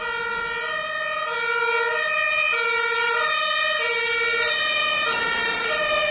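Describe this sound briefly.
Two-tone German fire engine sirens (Martinshorn) sounding their alternating high-low notes, growing louder as the vehicles approach.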